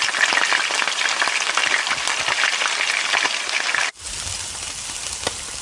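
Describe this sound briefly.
Hot oil sizzling and crackling densely as food deep-fries in a wok.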